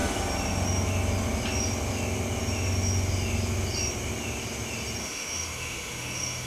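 Night insects, crickets, chirping in a steady repeating pattern. Under them runs a low rumbling hum, the loudest sound at first, which falls away about five seconds in.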